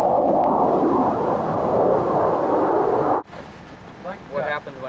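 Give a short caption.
Jet engine of a de Havilland Venom fighter, a low rumbling roar that eases off.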